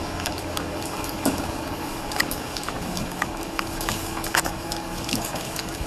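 Handling noise from a handheld camcorder being swung about: scattered light clicks and taps, the loudest about four and a half seconds in, over a faint steady hum.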